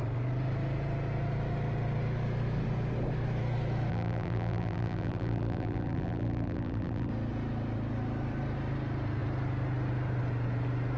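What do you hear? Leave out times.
A vehicle engine running steadily, with a low hum whose pitch shifts slightly now and then as the speed changes.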